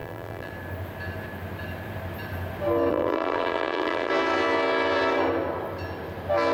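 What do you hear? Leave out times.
Diesel freight locomotive's air horn sounding a series of long blasts for a grade crossing, loud and close as the lead locomotives pass.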